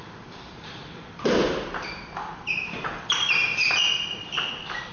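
Table tennis rally: a loud thud about one and a half seconds in, then a run of light ball clicks and several short high squeaks of shoes on the sports-hall floor.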